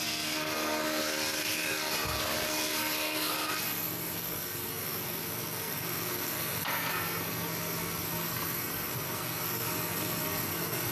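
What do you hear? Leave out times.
Spindle moulder (wood shaper) cutting a profile along a wooden board as it is fed past the cutter.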